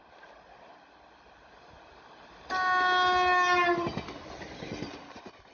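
Stadler DP1 diesel multiple unit approaching and sounding one loud horn blast about a second and a half long, dipping slightly in pitch at the end as it passes. This is followed by the clatter of its wheels over the rail joints as it goes by.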